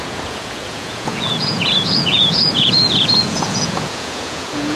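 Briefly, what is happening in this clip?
A songbird singing outdoors.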